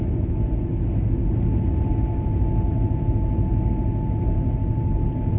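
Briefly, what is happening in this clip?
Road noise of a vehicle driving at highway speed: a steady drone of tyres and engine with a faint steady hum.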